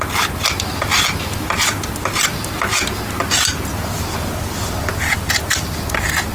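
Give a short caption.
Victorinox Forester Wood pocket-knife blade whittling a small piece of soft wood.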